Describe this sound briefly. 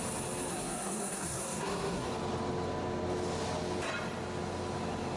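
Peddinghaus BDL 1250/9A structural steel drilling machine at work, its twist drill boring holes in steel channel. A steady mechanical hum with a pulsing tone runs under it, and stretches of high-pitched hiss come and go.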